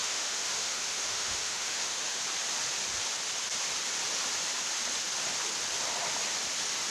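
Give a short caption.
Thin waterfall splashing down a rock face into a pool: a steady rushing of falling water.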